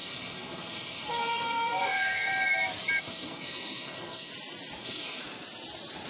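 Live-steam miniature locomotive pulling away, steam hissing steadily as it vents around the cylinders. About one and a half seconds in, a brief steady tone sounds and shifts to a higher pitch before stopping.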